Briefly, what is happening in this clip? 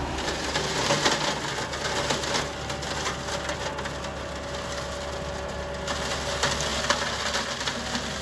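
McConnell boom-arm hedgecutter's spinning flail head shredding the branches of a thick, overgrown hedge: a continuous rush of crackling and splintering wood.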